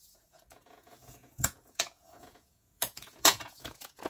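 Handling of folded paper and a bone folder on a cutting mat: faint paper rustling, then four sharp light clicks in the second half as the bone folder is set down and the paper is moved.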